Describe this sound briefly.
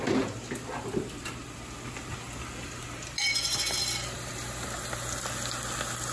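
Onions and spices sautéing in a pan while being stirred.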